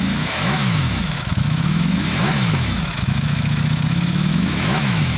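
Ducati Panigale V4 SP's 1103 cc V4 engine revved in three quick throttle blips, the pitch rising and falling back each time to a steady running note in between.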